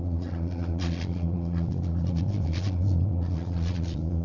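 Plastic fork scraping and clicking against a plastic takeout tray in a string of short scrapes, over a steady low hum.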